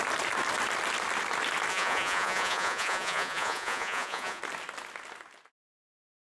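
Audience applauding, many hands clapping together. The clapping fades over the last couple of seconds and cuts to silence about five and a half seconds in.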